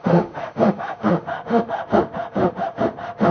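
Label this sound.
handsaw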